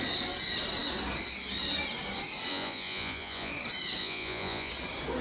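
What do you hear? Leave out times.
Many birds calling and chirping without a break, a dense high chatter over steady low background noise.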